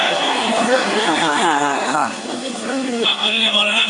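Men's voices talking over one another through microphones, with one voice wavering up and down in pitch about one and a half seconds in.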